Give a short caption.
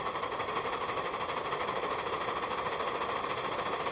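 1/8th-scale live steam locomotive running with its train, a steady mix of mechanical running noise and rolling on the track.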